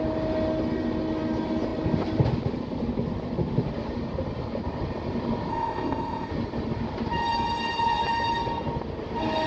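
LHB passenger coach running at speed, heard through the open door as a steady rumble of wheels on track. About seven seconds in, the WAP-5 electric locomotive's horn sounds a long blast, breaks off briefly, then sounds again as the train runs through a station without stopping.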